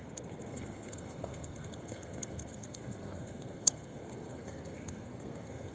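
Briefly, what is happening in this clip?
Cats eating wet cat food chunks in gravy: faint chewing with many small, irregular wet clicks.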